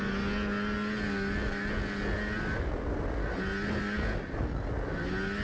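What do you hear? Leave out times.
1997 Lynx G-Type Enduro 500 snowmobile's two-stroke Rotax 494 engine under way on the trail.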